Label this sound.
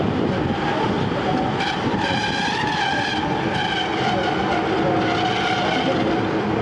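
electric locomotive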